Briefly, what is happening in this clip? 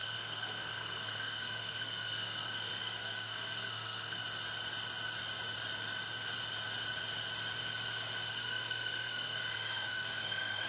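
Rebuilt engine running on a test stand with a loud, high-pitched whine over it.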